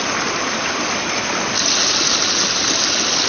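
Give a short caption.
Stream water rushing steadily over a low log-and-brush weir in a white rapid.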